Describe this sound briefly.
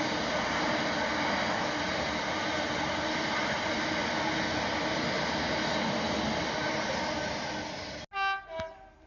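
A Class 66 diesel freight locomotive passes close by with its engine running. After a cut comes a long freight train of open box wagons.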